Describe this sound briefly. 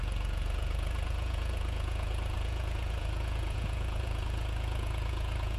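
Sonalika tractor's diesel engine running steadily with a fast even beat while it works to pull a loaded trailer through deep sand.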